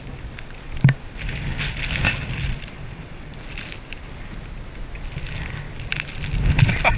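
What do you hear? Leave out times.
Skis sliding and turning on snow, with scattered scrapes and clicks and a low rush of wind on the microphone.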